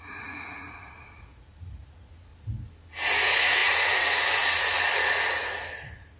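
A woman's Pilates lateral breathing with the abdominals held firm: a quiet in-breath, then about three seconds in a long, loud out-breath lasting about three seconds.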